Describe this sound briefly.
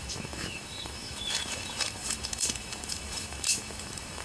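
Dry twigs crackling and snapping as a small twig fire is fed by hand.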